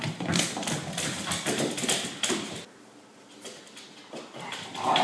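A thrown tennis ball hitting a hard wooden floor with one sharp knock, then irregular light taps from a Spinone puppy's paws and claws on the floor as it runs after the ball, dying away about three seconds in.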